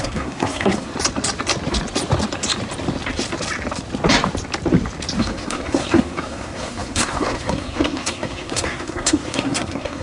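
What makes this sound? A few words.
lambs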